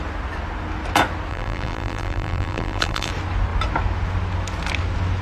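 Scattered light clicks and taps of utensils on a wooden chopping board, with one sharper knock about a second in, over a steady low hum.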